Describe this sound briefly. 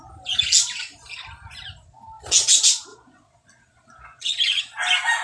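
Caged budgerigars chirping.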